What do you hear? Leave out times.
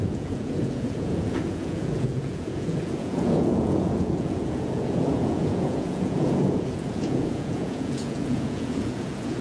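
Thunder rumbling in long rolls over steady rain.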